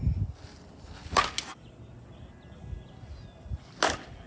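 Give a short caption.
Softball bat hitting softballs.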